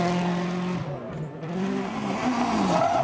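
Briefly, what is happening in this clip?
Rally car engine at high revs holding a steady note.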